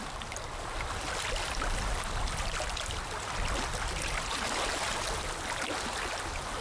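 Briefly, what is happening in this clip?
Ultrasonic dental scaler working tartar off the teeth, its water spray giving a wet hiss and gurgle that swells and fades in irregular bursts as the tip moves from tooth to tooth.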